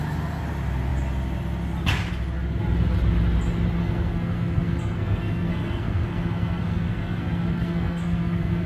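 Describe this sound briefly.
Large truck engine idling with a steady low hum.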